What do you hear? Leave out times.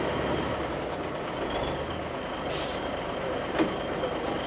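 Heavy diesel truck engine running.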